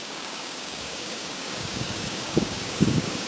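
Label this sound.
outdoor ambience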